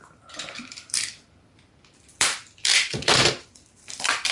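Plastic candy packaging crinkling and clicking as it is worked open by hand, in a handful of short sharp crackles.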